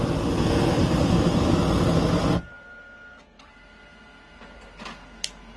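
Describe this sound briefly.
Canon colour laser multifunction copier running a copy.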